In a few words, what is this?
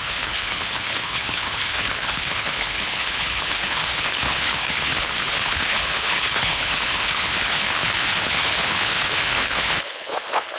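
rain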